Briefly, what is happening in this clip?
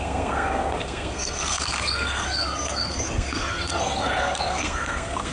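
Birds chirping and calling in short repeated phrases over a low steady hum.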